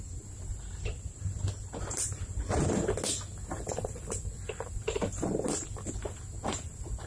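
Scattered light knocks, twig snaps and rustles as a small utility cart shifts about on the forest floor, with a louder scuffing rustle about two and a half seconds in. A faint steady high tone sits underneath.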